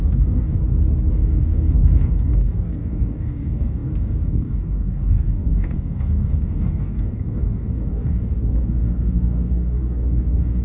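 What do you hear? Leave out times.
Low, steady rumble of a moving car's road and engine noise, with a few faint clicks.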